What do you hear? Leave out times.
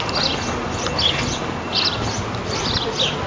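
Small birds chirping repeatedly in short, high notes.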